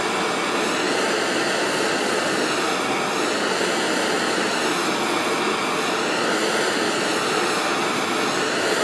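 Handheld propane torch on a one-pound cylinder burning steadily, a constant rushing hiss, as its flame heats a steel knife blade toward hardening temperature.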